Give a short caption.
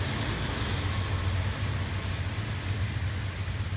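A diesel freight locomotive passing close, with a steady heavy rumble of engine and wheels. After a cut, a grade-crossing bell rings steadily while an ex-CSX GE C40-8W locomotive sounds its multi-chime air horn.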